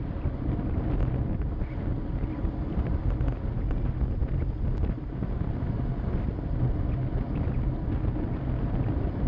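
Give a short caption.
Steady, heavy wind noise on the microphone of a bike-mounted camera during a fast road-bike descent, mostly a low rumble.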